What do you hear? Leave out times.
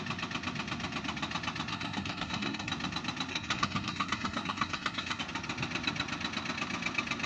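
Diesel engines of two Caterpillar tracked excavators running steadily under working load while they dig and swing rock.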